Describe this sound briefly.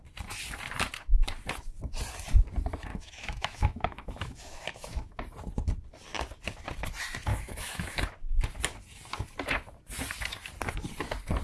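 Thin pages of a large hardcover book being turned quickly one after another: a rapid, irregular run of papery swishes and flutters, with occasional low thumps as pages land and hands press on the book.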